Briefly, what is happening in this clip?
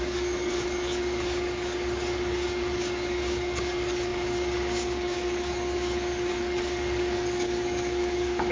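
Shop vac running steadily with a constant hum, blowing air into the car's exhaust to pressurise it for a leak test.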